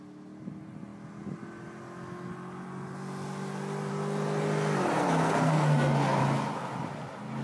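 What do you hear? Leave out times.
2008 GMC Sierra 1500 pickup's V8 pulling hard toward the listener, its engine note climbing steadily.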